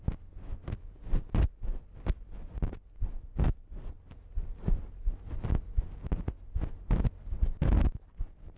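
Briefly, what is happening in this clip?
A cat's paws crunching over dry grass and crusty snow, picked up close by a camera strapped to the cat.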